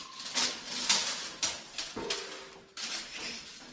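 Irregular light clicks and taps of tools and metal parts being handled while measuring for a fuel-tank mount, with a short steady tone a little over one and a half seconds in.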